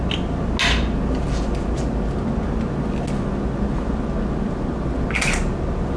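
Handling of a Leica M10 camera fitted with a hand grip: a sharp click about half a second in and a short run of clicks near the end, over quiet room tone.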